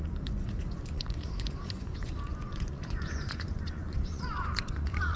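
Cats eating dry food: a rapid, uneven run of small crunches. A few short bird chirps come in about two and a half seconds in and again around four and a half seconds in.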